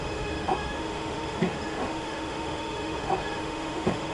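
A 3D printer running mid-print, heard faintly: a steady hum with a few soft, irregular ticks.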